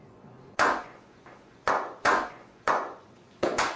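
A small group's slow clap: single hand claps about a second apart, coming faster and closer together near the end.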